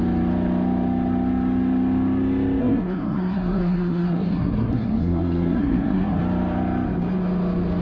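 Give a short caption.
Stock race car's engine heard from inside the cockpit, running hard.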